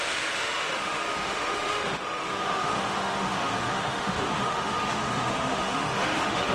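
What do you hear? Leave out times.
Budd R32 subway cars running at speed, heard from inside: a steady loud rumble of wheels on rail with a constant whine.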